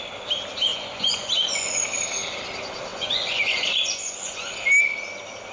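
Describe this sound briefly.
Wild birds singing and chirping throughout, with varied whistled calls that include runs of quick downward-sweeping notes, over a faint background hiss.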